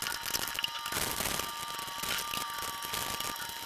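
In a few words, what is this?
plastic packaging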